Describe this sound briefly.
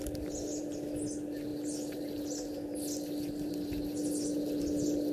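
Spinning reel being cranked at a slow, steady pace during a lure retrieve.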